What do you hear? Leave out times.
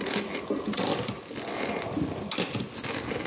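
Viking Arm handheld lever jacks being squeezed to raise a barbell loaded to about 495 pounds: a few short, faint scraping clicks from the squeeze-lever mechanism.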